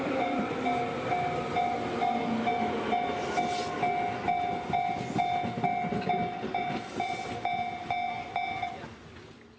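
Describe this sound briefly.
Japanese level-crossing alarm ringing its repeating warning bell while a Tobu 10000 series electric train runs past, its running sound carrying a whine that falls in pitch.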